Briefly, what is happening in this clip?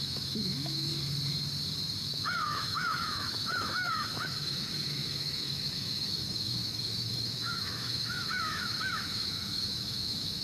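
A steady high-pitched insect drone, with a bird calling in four runs of short repeated calls.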